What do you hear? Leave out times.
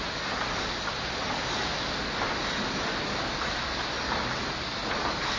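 Sawmill board line running: chain conveyors carrying sawn boards, making a steady mechanical din with a thin high whine and scattered light knocks.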